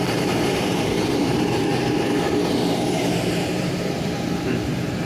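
A steady mechanical drone with several fixed low tones, like an engine or machinery running at an even speed.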